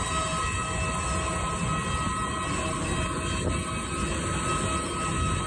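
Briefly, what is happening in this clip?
Steady rumble with a high whine of several held tones, typical of a parked airliner's auxiliary power unit running on the apron.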